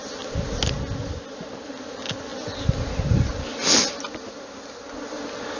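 Honeybees buzzing in a steady hum around a hive opened for the honey harvest, with low rumbling underneath. About three and a half seconds in, a bee smoker gives a short puff of hissing air.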